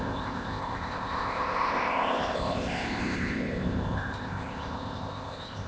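A car driving past on the road, its noise swelling to a peak about two seconds in and then fading away. A low steady rumble sets in about halfway through.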